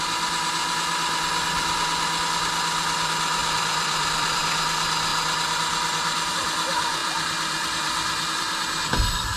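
Cordless drill running steadily as it bores a hole through a PVC pipe, with a short knock about eight and a half seconds in. The drill cuts off just before the end.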